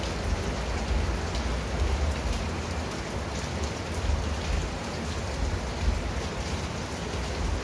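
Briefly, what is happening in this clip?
Steady rain falling on a clay-tile roof and garden shrubs: an even hiss with a fine patter of individual drops, holding level without any thunder.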